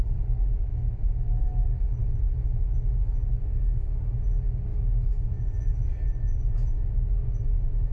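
Steady low rumble of a container ship under way as it undocks from the pier, with a faint constant hum over it.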